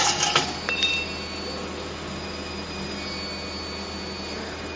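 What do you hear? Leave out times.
Automatic mortise lock cylinder machine running with a steady low hum.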